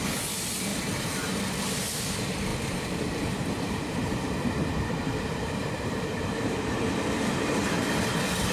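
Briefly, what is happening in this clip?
A General Electric E42C electric locomotive passing close by.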